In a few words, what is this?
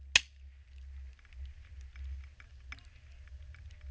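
shotgun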